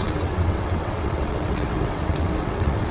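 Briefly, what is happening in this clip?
Wood fire crackling faintly in a fireplace grate: scattered sharp pops.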